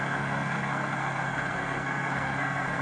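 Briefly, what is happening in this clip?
Crane truck's engine running steadily while the crane works.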